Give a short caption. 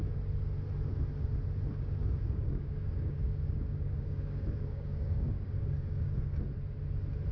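Tow boat's engine running steadily at speed, over the rush of its wake and wind on the microphone.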